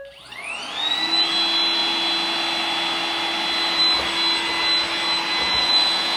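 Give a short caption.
iRobot Roomba 980 robot vacuum playing its short start-up tune of stepped beeps as spot cleaning is started.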